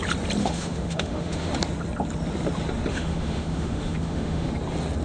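Wind and water lapping against a small drifting boat, with a low steady hum underneath. Scattered light splashes and ticks in the first couple of seconds come from a hooked trout thrashing at the surface beside the boat.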